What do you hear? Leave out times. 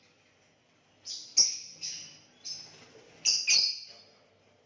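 Caged sooty-headed bulbul singing in short, bright bursts of chattering whistled notes separated by pauses, two of the phrases ending in a longer held whistle.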